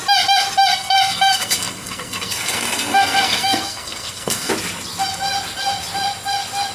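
A bird calling in runs of short, clear repeated notes, about four a second, in three bursts with the last one softer and longer. A couple of sharp knocks fall between the runs.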